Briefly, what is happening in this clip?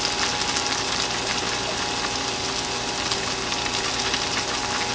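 Water at a rolling boil in a small saucepan of instant ramen noodles: a steady bubbling hiss with faint crackles, over a faint steady hum.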